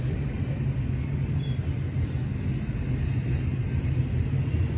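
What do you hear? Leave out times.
Double-stack intermodal freight train's container-laden well cars rolling past at speed.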